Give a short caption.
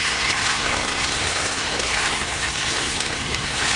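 Thin barnyard-millet and sago dosa batter sizzling as it is poured onto a very hot non-stick tawa, a steady high hiss.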